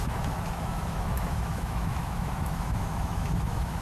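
Hoofbeats of a dressage horse on sand arena footing, heard over a steady low rumble.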